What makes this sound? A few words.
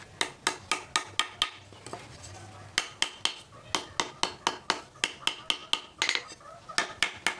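angle grinder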